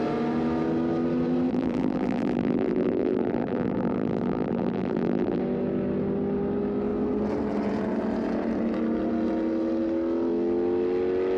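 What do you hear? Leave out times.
Historic 1960s–70s endurance racing car engines at full throttle.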